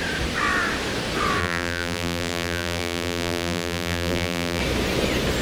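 Mercedes-Benz X350d pickup's V6 diesel engine approaching, a faint low rumble growing steadily louder. A few bird calls come between about a half and two and a half seconds in.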